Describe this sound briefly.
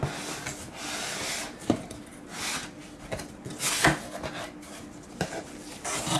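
Cardboard box being handled and opened by hand: flaps and box walls rubbing and scraping in several bursts, with scattered taps and knocks, over a steady faint hum.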